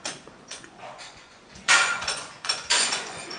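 Barn ambience: scattered rustling and scuffling noises, the loudest about one and a half seconds in, with a few shorter ones after it.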